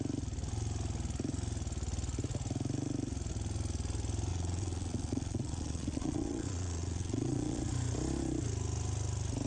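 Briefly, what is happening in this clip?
Dirt bike engine heard from on board, revving up and down with the throttle while riding a rough dirt trail.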